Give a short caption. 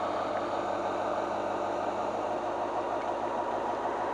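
Small boat motor running steadily, heard from aboard the boat.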